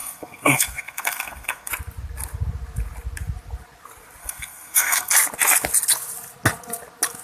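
Scattered sharp clicks and crackles with light rustling, bunched just after the start and again about four and a half to five and a half seconds in, with a low rumble of handling noise in between.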